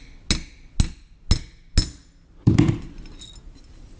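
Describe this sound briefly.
A hammer tapping a driver rod to drive a new throttle shaft bushing into a Farmall M carburetor's throttle body.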